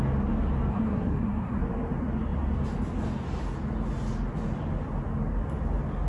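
Steady low rumble with a faint hum, like background traffic or room noise, with no distinct event. A few faint light rustles come around the middle.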